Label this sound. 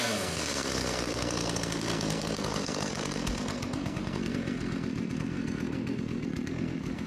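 chainsaw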